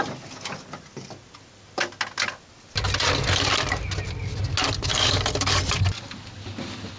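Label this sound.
digging tool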